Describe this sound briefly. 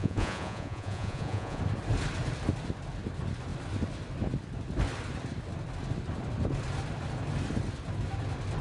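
Funicular car descending on its rails.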